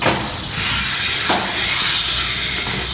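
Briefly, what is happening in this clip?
Milking-parlour vacuum milking units hissing steadily as teat cups are attached to the cows' teats, with a few sharp knocks of the clusters and steel fittings.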